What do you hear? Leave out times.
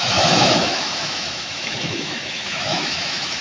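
Small freshwater waves from Lake Huron breaking and washing up a sandy beach.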